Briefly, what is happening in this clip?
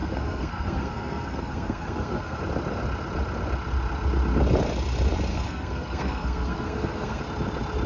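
2006 John Deere 310G backhoe loader's diesel engine running under hydraulic load as the backhoe boom, dipper and bucket are worked, with scattered knocks from the moving arm.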